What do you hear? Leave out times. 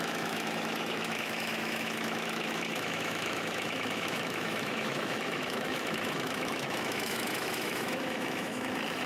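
John Deere 2305 compact tractor's three-cylinder diesel engine running at a steady idle just after a glow-plug start.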